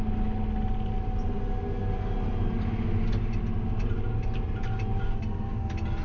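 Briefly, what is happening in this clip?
Fendt 828 Vario tractor driving, heard from inside the cab: its diesel engine and Vario drivetrain run steadily with a pitched whine over a low rumble.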